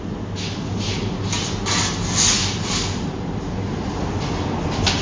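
Aluminium pizza peel scraping and sliding on the stone floor of a wood-fired pizza oven, in several short rasping strokes over a steady low hum.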